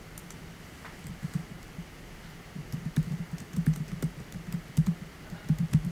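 Typing on a computer keyboard: a run of irregular keystrokes beginning a little over half a second in.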